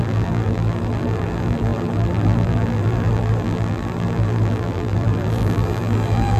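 Steady low hum and rushing noise of a subway train and station. In the last second a train adds several steady ringing tones that grow louder.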